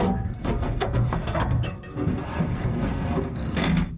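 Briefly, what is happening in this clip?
Cast-iron cylinder head of a 1948 Diamond T's flathead six being worked loose and lifted off the rusty block: irregular metal scraping and clunking.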